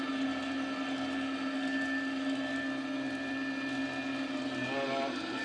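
Vertical slow juicer running as it presses fruit, its electric motor and auger giving a steady hum.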